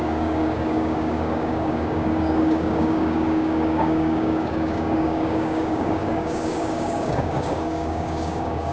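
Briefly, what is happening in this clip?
On-board running sound of a JNR 185 series electric train at speed, recorded at the gangway between cars: the MT54 traction motors give a loud, steady tone over continuous rolling noise.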